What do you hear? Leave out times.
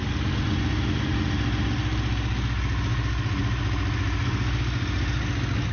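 Ducati 1199 Panigale S's Superquadro 1198 cc L-twin engine started from cold: a few clicks.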